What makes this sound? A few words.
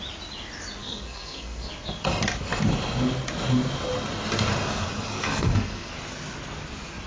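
cat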